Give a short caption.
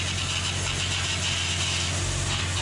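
Hitachi EX3600 mining excavator's 16-cylinder diesel engine running at a steady speed: a deep, even hum with a hiss of rushing air over it.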